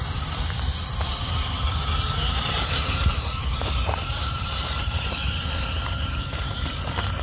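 Small electric motor and drivetrain of a Hobby Plus CR-18 1/18-scale RC crawler whining steadily as the truck drives over the trail, over a low rumble. There is one sharp knock about three seconds in.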